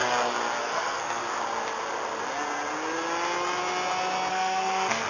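Small propeller engine droning, several pitches in it gliding slowly up and down, with a shift about four and a half seconds in.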